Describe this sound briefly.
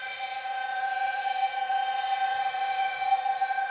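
Federal Signal 2001-130 single-phase electromechanical rotating siren sounding its steady Alert tone at close range, loud.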